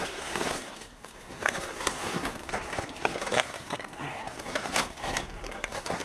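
Hands rummaging through rubbish in a dumpster: plastic bin bags rustling and crinkling, with many light clatters and knocks as paper cups, bottles and packaging are shifted about.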